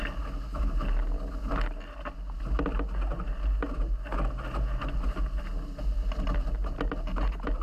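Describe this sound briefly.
Water rushing and splashing along the hulls of a Nacra 17 racing catamaran sailing fast under spinnaker, with frequent irregular slaps of waves against the hulls over a constant low rumble.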